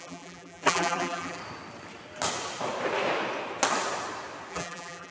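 Badminton rally: rackets hitting the shuttlecock with sharp smacks about a second apart, five in all, the first three the loudest. Each hit rings on in the echo of the sports hall.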